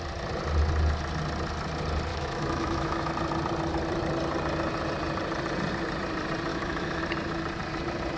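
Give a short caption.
A 2021 Hyundai Elantra's DOHC 16-valve four-cylinder engine idling steadily with the hood open.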